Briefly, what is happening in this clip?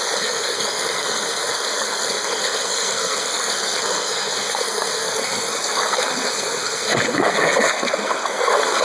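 Creek water flowing steadily.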